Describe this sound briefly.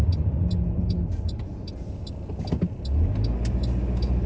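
Car interior noise while driving.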